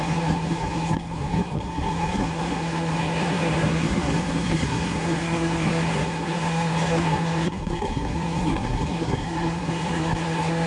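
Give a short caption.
Tow boat's engine running steadily at speed, a constant drone under the hiss of wind and water spray, with wind buffeting the microphone.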